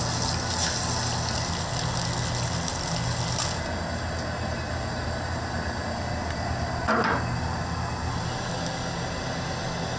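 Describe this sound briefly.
Restaurant kitchen noise: a steady hiss over a low hum, broken by sharp clatters of kitchenware.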